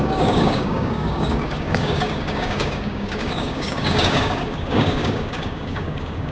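Inside a 1998 Jelcz 120M/3 city bus on the move: its WSK Mielec diesel engine runs steadily, with road noise and scattered clicks and rattles from the body and fittings.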